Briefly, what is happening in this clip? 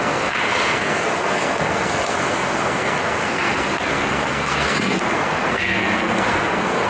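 Steady sizzling hiss of food frying in a large cooking cauldron, with scattered small clicks and knocks.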